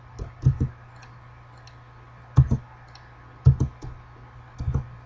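Irregular clicks of a computer mouse and keyboard, about a dozen in all, some in quick pairs, over a faint steady hum.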